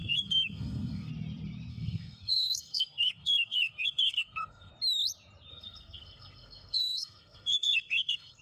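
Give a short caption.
Oriental magpie-robin (kacer) singing loudly in rapid bursts of short, sharp whistled notes, phrase after phrase with brief pauses between them, mixed with harsher buzzy notes.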